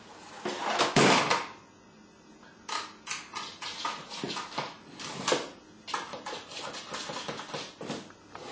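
Puppy tussling with a switched-off vacuum cleaner's floor nozzle: irregular knocks and scrapes, loudest in a cluster about a second in.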